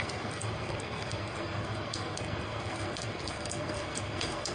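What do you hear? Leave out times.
Irregular light clicks and taps as hands work a soft chicken mixture in a plastic bowl.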